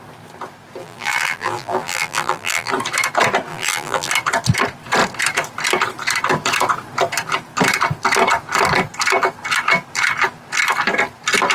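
Hand ratchet on a swivel clicking in quick runs of strokes as bolts threaded into aluminium are snugged down. The clicking starts about one and a half seconds in and stops near the end.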